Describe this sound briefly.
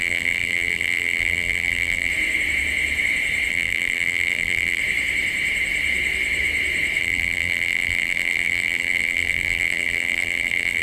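Steady chorus of crickets and other night insects, a continuous high trill that neither breaks nor changes.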